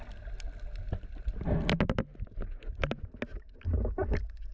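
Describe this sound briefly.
Water splashing and sloshing close to the microphone, with deep rumbling buffets and many short sharp splashes.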